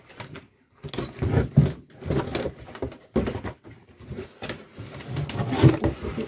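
Scissors cutting through a cardboard box, then cardboard flaps rustling and scraping as the box is pulled open, in uneven bursts with short pauses between them.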